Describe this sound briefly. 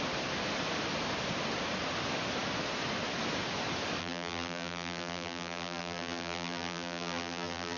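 Steady rushing of water.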